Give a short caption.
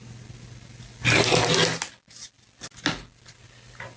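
Rotary cutter slicing through layered cotton patchwork along an acrylic ruler on a cutting mat.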